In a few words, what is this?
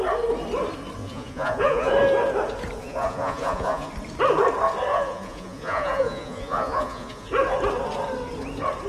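animal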